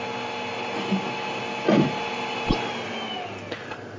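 Ender 3 3D printer's power supply and cooling fans humming steadily. A sharp click about two seconds in as the power is switched off, then a smaller knock. The hum then falls in pitch and dies away as the fans spin down.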